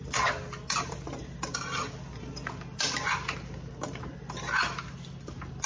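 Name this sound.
spoon stirring pot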